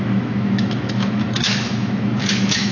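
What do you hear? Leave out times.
Walther P38 9mm pistol shots echoing in a concrete indoor range.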